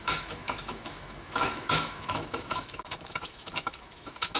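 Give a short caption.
Rusty steel parts of a 4-ton jack's ratchet lever and gear clicking, tapping and scraping as they are worked off the drive shaft by hand. Irregular small clicks.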